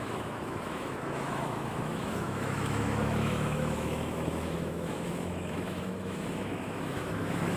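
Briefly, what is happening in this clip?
Wind buffeting the microphone of a handlebar camera on a bicycle coasting downhill.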